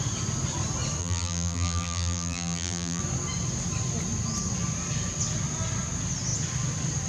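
Outdoor ambience: insects drone steadily at a high pitch, a few short bird chirps come in about four and a half to six and a half seconds in, and a low rumble sits underneath.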